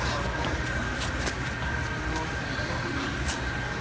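Gym room tone: a steady low hum with a faint, thin high tone over it and a few faint clicks.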